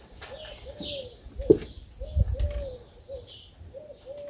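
A dove cooing repeatedly in short and longer low notes. A few sharp clicks break in, the loudest a little under two seconds in, with a low thump soon after.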